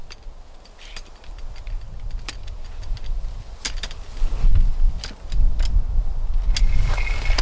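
Wind buffeting the microphone as a low rumble that grows stronger about halfway through, with scattered sharp clicks and a denser run of small clinks near the end.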